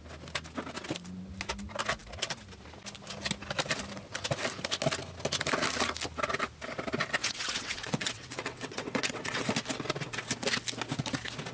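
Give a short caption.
Workbench handling noise: scattered light knocks and clicks as the wooden octave mandolin body and tools are moved about, and masking tape pulled from a roll and torn into strips to clamp the glued ebony binding, with denser rasping later on.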